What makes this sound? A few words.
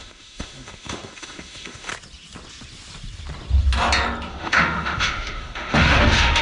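cattle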